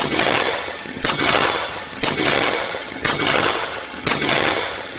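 Walther WMP pistol firing .22 Magnum (.22 WMR) rounds: six shots about a second apart, each followed by a fading echo.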